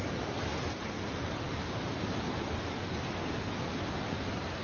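Steady rush of floodwater flowing in a broad sheet over flooded ground after torrential rain.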